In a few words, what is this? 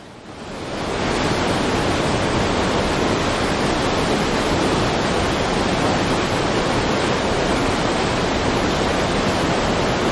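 floodwater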